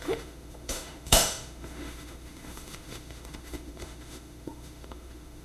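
Thin aluminium plates from a 3D-printer kit clink and clatter as they are handled and set down, with the loudest knock about a second in. After it comes light rustling and small clicks of packing as parts are lifted out.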